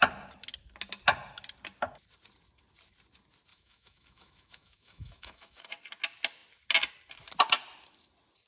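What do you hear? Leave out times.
Irregular metallic clicks and clinks from a long ratcheting wrench working transmission bolts loose from underneath a car.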